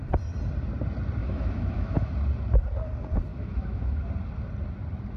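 Low rumble of a pack of track bicycles rolling over the wooden velodrome boards as the riders pass close by, with a few sharp knocks, the loudest about midway.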